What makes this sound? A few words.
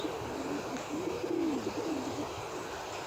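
pigeon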